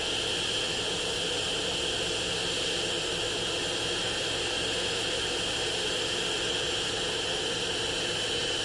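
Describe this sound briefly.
Boeing 777-200ER's GE90 turbofan engines running steadily during a ground run-up: loud jet noise with a high steady whine.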